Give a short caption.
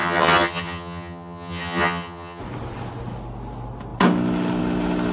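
A few faint knocks early on.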